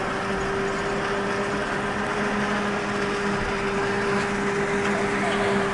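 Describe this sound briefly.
Claas Jaguar 950 forage harvester chopping maize, with a Mercedes Actros truck running beside it to take the chopped silage. The two make a steady machinery drone with a held, humming whine.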